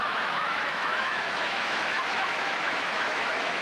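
Studio audience laughing and applauding, a steady sustained wave of laughter and clapping.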